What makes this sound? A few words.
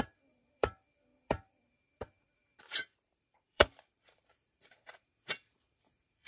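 hand tool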